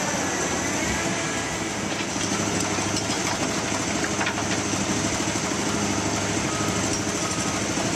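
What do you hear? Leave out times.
Industrial shredding and screening plant running: an EDGE shredder, Fintec 640 screen and picking-line conveyors together, a steady low machine hum under a dense clattering rush of material.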